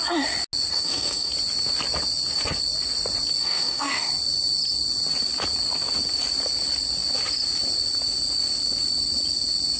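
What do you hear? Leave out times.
Insects chirring in a steady, high-pitched chorus, with scattered soft knocks and rustles.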